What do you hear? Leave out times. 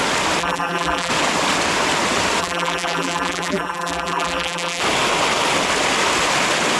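Creek water rushing steadily over a shallow riffle.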